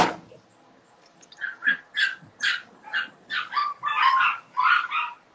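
A dog barking and yipping in a quick series of about ten short, high-pitched calls, after one loud, sharp burst right at the start.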